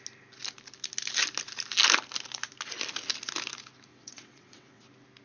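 Foil wrapper of a trading-card pack crinkling in a run of short rustles as it is handled and opened by hand, for about three seconds, then falling quiet.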